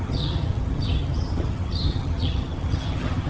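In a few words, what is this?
bird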